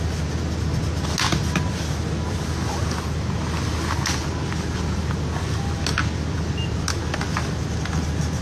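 Steady low hum of a shop interior with a few sharp clicks and knocks from objects handled on a hard counter. The loudest come about one and four seconds in, and a cluster of weaker ones follows around five and a half to seven seconds in.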